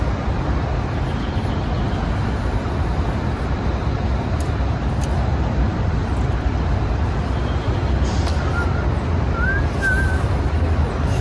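Steady low outdoor rumble, with a few short, thin bird chirps near the end.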